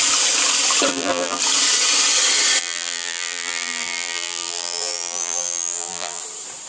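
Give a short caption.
Toilet flushing.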